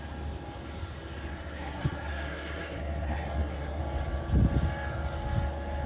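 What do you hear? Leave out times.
Steady low drone of a Metrolink train's diesel locomotive engine as the train approaches from a distance, with several steady pitched tones over the rumble.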